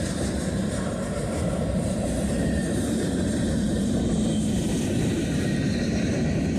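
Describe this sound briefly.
A freight train of tank cars, boxcars and centerbeam lumber cars rolling past close by: the steady loud rolling noise of its wheels on the rails.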